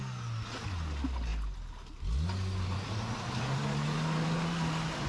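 Suzuki Samurai's engine labouring through deep mud and water: the revs sink steadily for about two seconds, almost to a stall, then pick up sharply about two seconds in and climb back up.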